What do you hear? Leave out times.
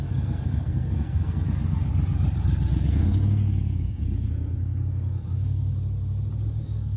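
Classic cars driving slowly past one after another, their engines low-pitched and steady. The engine sound swells as individual cars go by.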